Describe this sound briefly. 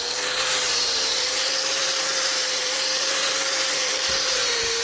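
Angle grinder with a sanding disc running against a Siamese rosewood handle, its motor whine dipping and rising as the disc is pressed into the wood.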